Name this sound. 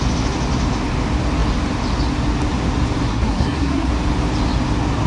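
traffic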